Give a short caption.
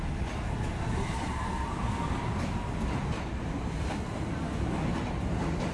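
R68 subway train running along the platform: a steady rumble of steel wheels on rail with the click of rail joints.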